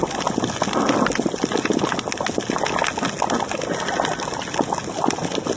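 Underwater crackle of a coral reef: dense, irregular sharp clicks of snapping shrimp, several a second.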